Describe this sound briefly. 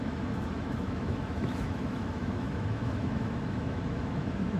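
Steady low rumble and hiss inside a stationary car with its engine running.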